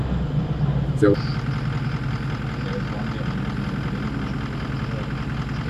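Vehicle engine running at low speed, a steady low hum heard from inside the cabin, with one short sharp sound about a second in.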